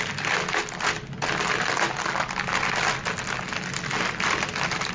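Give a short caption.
Clear plastic bags crinkling and rustling as they are handled continuously: a strip of small zip bags of round diamond-painting drills being pulled out of its outer plastic bag.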